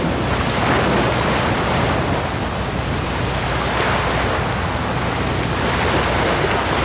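Small San Francisco Bay waves washing onto the beach, surging every few seconds over a steady low hum, with a little wind.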